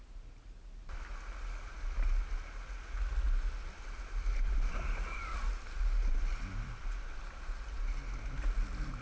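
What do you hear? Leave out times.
Packraft being paddled down a river, with a low, gusting rumble of wind on the microphone and soft paddle splashes.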